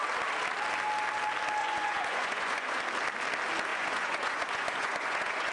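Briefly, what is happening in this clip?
Audience and performers applauding, loud and steady.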